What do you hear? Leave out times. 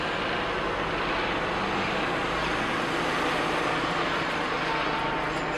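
Police helicopter flying overhead, its rotor giving a steady, fast chop.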